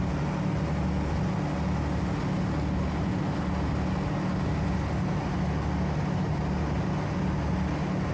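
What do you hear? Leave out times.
Car ferry's engines running steadily under way: a loud, low, pulsing hum.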